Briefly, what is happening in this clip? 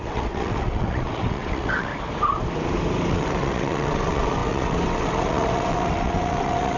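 Go-kart's 270 cc four-stroke single-cylinder engine running at racing speed, heard onboard.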